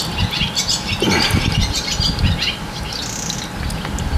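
Small birds chirping repeatedly in short high calls, with irregular low thumps mixed in.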